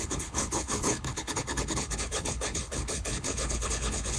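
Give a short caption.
Colored pencil shading on paper.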